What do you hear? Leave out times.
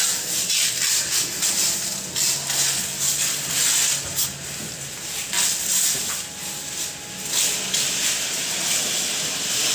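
A finger packing thick grease into the open gear housing of a rotary hammer drill: irregular sticky squelches and smacks, over a steady low hum.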